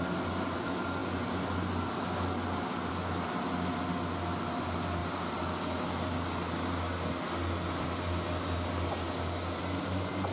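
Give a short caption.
Two-car diesel multiple unit pulling away from the station.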